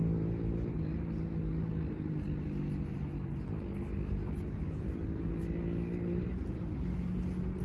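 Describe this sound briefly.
An engine running.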